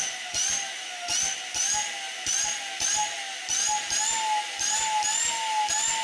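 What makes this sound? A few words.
Tesla turbine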